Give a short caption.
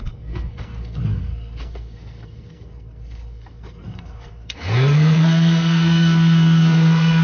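A few clicks and knocks.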